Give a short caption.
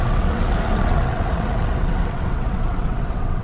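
Motor vehicle driving along, with a steady engine and road rumble.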